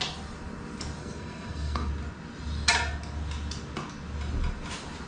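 Scattered light metallic clicks and clinks of hand tools on e-bike parts at the wheel hub and disc brake, the sharpest click about three seconds in, over a low hum.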